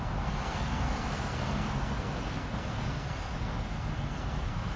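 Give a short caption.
Steady highway traffic noise: a continuous rumble and hiss of cars and tyres on a busy multi-lane road, with no single vehicle standing out.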